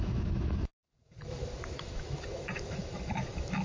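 Low outdoor rumble on a phone microphone that cuts off about a second in. After a brief silence comes a trail camera's faint background, with short clicks and soft snuffling sounds from an animal nosing right at the camera, more of them towards the end.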